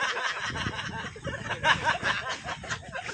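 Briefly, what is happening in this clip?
Several people laughing and shouting at once, a loud, dense jumble of voices with no clear words.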